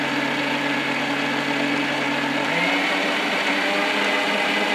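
Electric mixer grinder (mixie) running at a steady speed, grinding raw green mango with green chillies, ginger and sugar into a paste in its steel jar. Its low hum shifts slightly a little under three seconds in.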